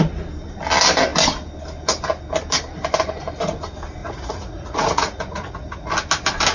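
Snap-on plastic lid being pried off a plastic compartmented meal tray: a string of sharp clicks and crackles as the rim lets go, loudest about a second in and again near the end.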